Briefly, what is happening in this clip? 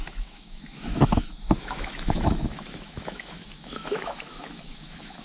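Splashing and sloshing in shallow creek water.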